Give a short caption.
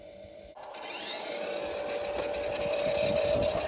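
A remote-control toy garbage truck drives along concrete: its small electric drive motor gives a steady whine, with the rattle of its plastic wheels on the pavement.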